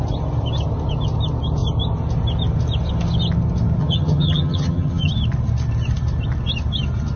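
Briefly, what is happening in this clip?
A brood of baby chicks peeping, many short high peeps overlapping irregularly, over a steady low hum.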